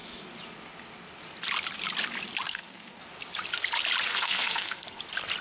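A white call duck splashing water with its wings as it bathes, in two bouts: a short one about one and a half seconds in and a longer one about three and a half seconds in.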